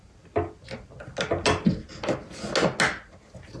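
Metal parts of a dismantled ERA multi-point door lock centre case clicking and scraping as the part worked by the euro cylinder's cam is pushed down into the locked position. It is a string of about eight short clicks and scrapes, starting about half a second in.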